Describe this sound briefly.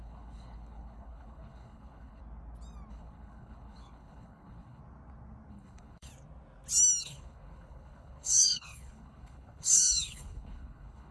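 Tiny kittens meowing.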